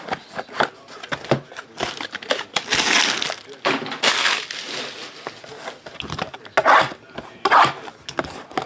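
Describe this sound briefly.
Clear plastic shrink-wrap and foil wrapping crinkling and tearing as a trading card box and its wrapped packs are opened by hand, in irregular crackles and rustles.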